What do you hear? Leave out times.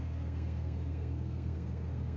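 Diesel engine of an enclosed lifeboat running steadily with ahead propulsion engaged, during an engine test. It makes a loud, even low drone, heard from inside the boat's enclosed hull.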